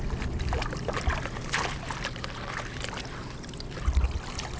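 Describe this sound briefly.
Shallow stream water splashing and trickling as a hand net is swept through it, with irregular small splashes throughout.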